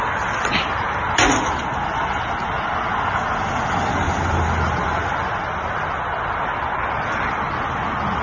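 A plastic jug dropped into a pit of water lands with a single sharp slap about a second in. Steady outdoor background noise follows.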